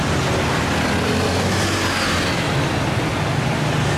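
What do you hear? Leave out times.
Busy street traffic: motorbikes, scooters and cars running past in a steady stream.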